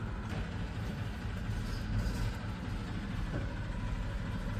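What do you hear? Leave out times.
A vehicle engine runs steadily in the background as a low rumble. Light metal clicks and clinks of hand tools on engine parts sound over it.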